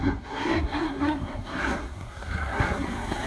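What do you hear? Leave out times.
OS GT33 single-cylinder two-stroke petrol engine of a radio-controlled aerobatic plane in flight. Its pitch rises and falls again and again as the throttle is worked.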